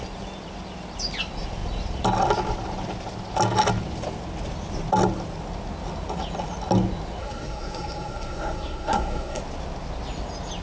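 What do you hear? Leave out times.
Scattered sharp taps and knocks.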